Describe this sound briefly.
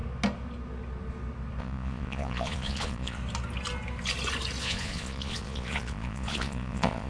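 A metal ladle stirring and scooping a cold drink in a steel pot: liquid sloshing and pouring back from the ladle, with occasional clinks of metal on metal.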